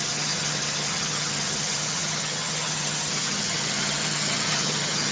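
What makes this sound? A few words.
sawmill engine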